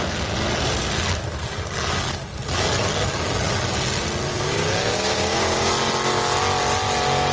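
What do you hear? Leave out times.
Demolition-derby V8 truck engines revving hard over a dense noisy din. The pitch climbs and falls in several runs.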